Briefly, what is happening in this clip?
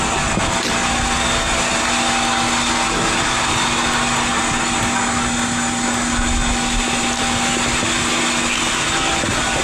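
A steady mechanical hum over an even hiss, with a few faint clicks and taps scattered through it.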